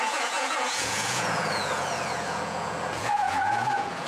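Vehicle engine running and revving, its pitch dipping and then climbing again about three seconds in.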